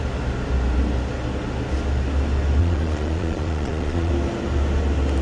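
Steady low rumble of background machinery, with a faint hum joining about half a second in and a few faint small ticks.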